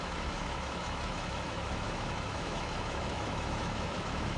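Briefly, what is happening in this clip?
The International 7400 bucket truck's DT466 six-cylinder diesel engine running steadily.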